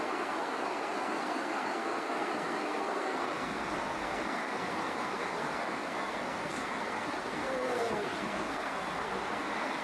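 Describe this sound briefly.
Steady rushing of a shallow mountain river running over rocks.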